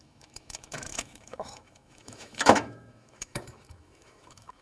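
Irregular metallic clinks and rattles of hand tools and a spark plug being handled at an engine, while a plug is pulled to check its gap. There is one louder clatter a little past halfway.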